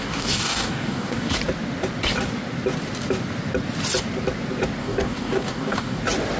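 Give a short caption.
A run of light knocks and taps.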